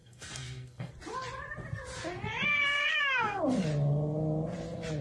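A cat yowling: a long, wavering call that climbs in pitch about a second in, peaks, then drops steeply into a low, drawn-out growl.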